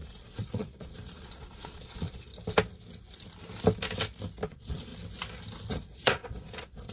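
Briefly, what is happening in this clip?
Tangled metal costume-jewelry chains and beaded wire necklaces jingling and clinking as they are pulled apart by hand, in irregular light clicks and rattles.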